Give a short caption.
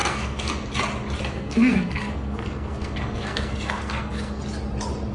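Golden retrievers crunching and chewing ice cubes: an uneven run of crisp cracks and crunches, over a steady low hum.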